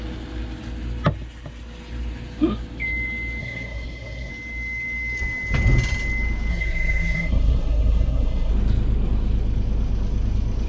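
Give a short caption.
A few clicks and knocks.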